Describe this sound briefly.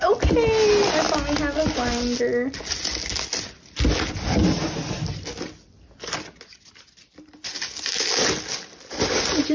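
A cardboard shipping box being opened by hand: packing tape tearing, cardboard flaps scraping and rustling.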